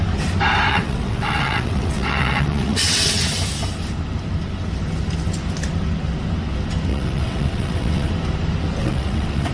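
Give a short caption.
Concrete mixer truck's diesel engine running steadily while it reverses.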